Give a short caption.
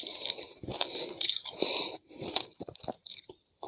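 Close-up crunching and chewing of sesame seeds mixed with frozen passionfruit, with a metal spoon scraping and clinking in a glass mug. Short crisp clicks throughout.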